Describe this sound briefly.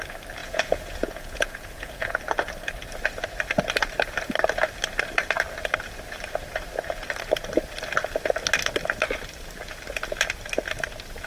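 Underwater sound picked up by a camera submerged in a crab net: a steady, dense crackle of sharp irregular clicks, some much louder than others, over a faint hiss.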